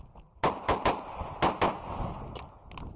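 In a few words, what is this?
handgun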